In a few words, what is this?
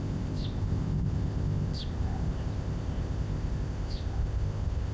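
bird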